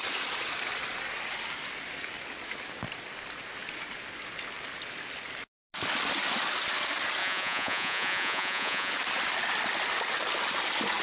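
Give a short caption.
Rainwater runoff rushing over stones in small hillside channels, a steady flow of water swollen by heavy rain.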